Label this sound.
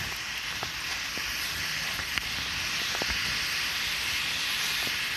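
rushing noise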